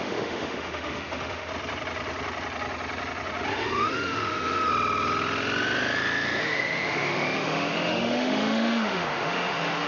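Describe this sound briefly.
2001 Aprilia Falco's V-twin engine on the move.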